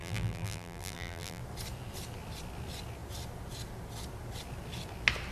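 A serrated rib scoring the surface of clay: a run of quick, rhythmic scratching strokes, about two or three a second, with one sharp click near the end.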